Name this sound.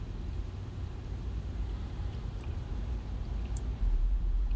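vehicle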